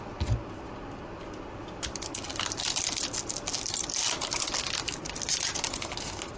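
Foil trading-card pack wrapper crinkling as it is opened by hand: a dense, irregular run of crackles and clicks starting a little over one and a half seconds in.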